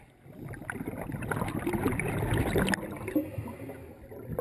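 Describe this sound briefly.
Scuba diver breathing through a regulator, heard through the camera's waterproof housing underwater.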